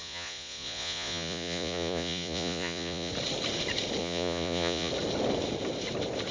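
Mountain bike tyres rolling over dry fallen leaves on a descent, a steady crunching rush with scattered clicks and rattles from the bike.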